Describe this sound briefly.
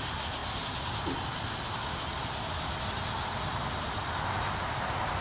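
Insects calling steadily in a grass field over a low rumble.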